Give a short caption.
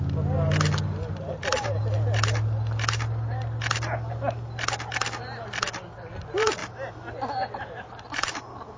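DSLR camera shutter firing about a dozen single shots at irregular intervals, over a low steady hum that fades away.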